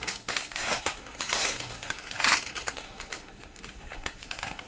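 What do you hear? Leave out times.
Foil wrapper of a 2010-11 SP Authentic hockey card pack crinkling and tearing as it is ripped open by hand, in irregular rustling bursts.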